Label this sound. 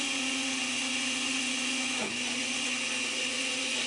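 blender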